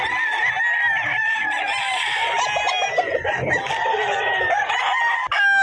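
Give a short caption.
Many gamecocks crowing and clucking over one another in a dense, continuous chorus.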